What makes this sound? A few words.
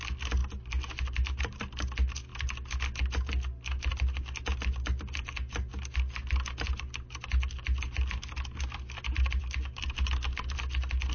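keyboard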